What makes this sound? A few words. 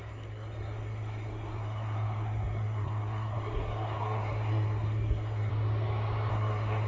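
rifle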